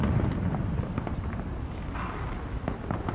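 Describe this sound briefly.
Fireworks going off: a run of sharp cracks and pops.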